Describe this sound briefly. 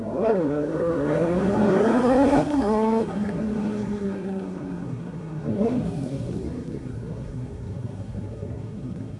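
Motorcycle engines revving and passing, the pitch sweeping up and down again and again.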